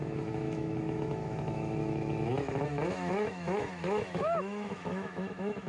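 Two-stroke Ski-Doo snowmobile engine idling steadily, then from about two and a half seconds in revved in quick short bursts, its pitch rising and falling two or three times a second as the sled pulls away.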